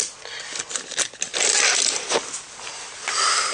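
Plastic TOMY toy engine and track being handled by hand: scattered sharp clicks and rattles with short bursts of rustling.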